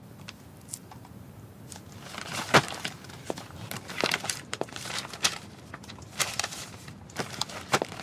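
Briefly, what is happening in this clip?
Sheets of paper and folders being handled and shuffled at a desk.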